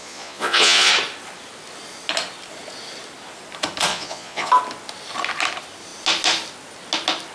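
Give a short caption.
Irregular metal clatters and scrapes from hands working on a stopped lathe, handling the tailstock drill, chuck and workpiece. The knocks and rattles come in uneven bunches.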